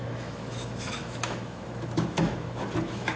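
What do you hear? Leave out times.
Handling noise from a loose 12-inch speaker driver with a stamped metal basket being turned over in the hands.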